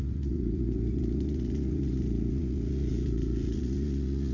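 Can-Am ATV engine running at steady throttle while riding, its note shifting about half a second in.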